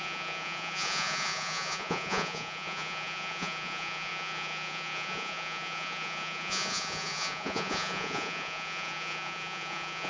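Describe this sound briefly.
A homemade belt-driven firewood circular saw, with a 600 mm blade and a 4 kW motor, runs with a steady hum.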